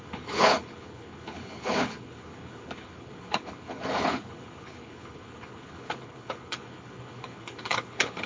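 Hands handling a plastic Plasticville HO-scale motel model on a workbench: a few soft rubbing swishes in the first half, then scattered light plastic clicks and taps.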